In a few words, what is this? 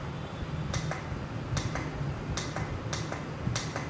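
keypad button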